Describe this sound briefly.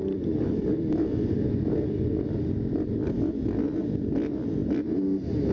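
Motocross bikes racing on a dirt track, several engines revving up and down in pitch at once as they accelerate and shift.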